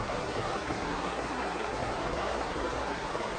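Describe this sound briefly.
Steady rush of a shallow river running over stones, with a low rumble of wind on the microphone.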